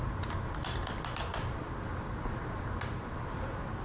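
Computer keyboard keystrokes: a quick run of about six clicks in the first second and a half, then a single click about three seconds in, over a low steady background hum.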